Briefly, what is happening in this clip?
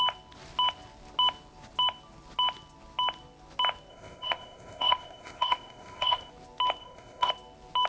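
ZOLL AED Plus defibrillator's CPR metronome beeping steadily.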